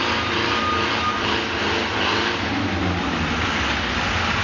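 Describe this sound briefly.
Tractor engines idling at low speed while a backup alarm beeps in a steady run of short pulses, stopping and starting again a few times.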